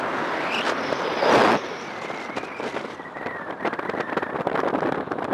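Wind buffeting the microphone of a camera mounted on a moving car's roof, with road noise underneath. A loud blast comes about one and a half seconds in, and the sound turns crackly with many sharp pops in the second half.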